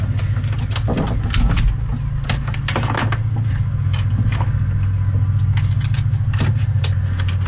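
Clicks and small knocks of cable and metal terminal hardware being handled as a charger's red positive lead is fitted onto a boat battery's positive post, with a louder thump about one and a half seconds in. A steady low hum runs underneath.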